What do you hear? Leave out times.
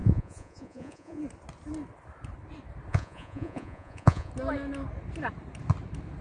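A beach volleyball struck by players' hands and forearms during a rally: three sharp slaps.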